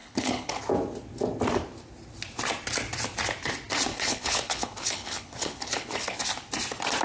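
A deck of tarot cards being shuffled by hand: a quick, irregular patter of cards flicking and slapping against each other.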